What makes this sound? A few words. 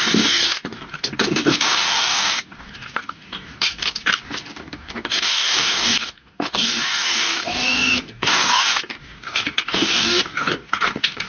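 cordless drill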